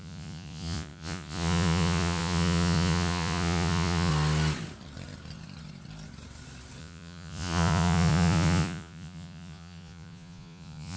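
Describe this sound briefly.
Petrol pole saw engine revving to full throttle in repeated bursts.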